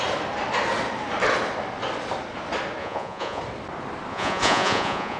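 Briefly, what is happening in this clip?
Machinery of an automated car-park lift moving a car out of its bay: steady mechanical running with a series of short rattling, hissing bursts.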